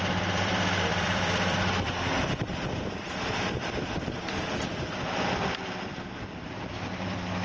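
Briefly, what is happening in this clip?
Steady low motor hum from a Ford Fairlane convertible.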